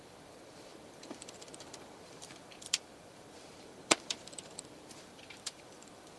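Scattered small clicks and taps as tiny screws and a precision screwdriver are handled against a smartphone's frame and a wooden desk, about five sharp ticks, the loudest about four seconds in.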